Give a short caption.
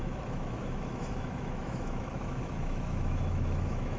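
Iveco Hi-Way truck's diesel engine running steadily at low revs, heard from inside the cab as the truck reverses slowly.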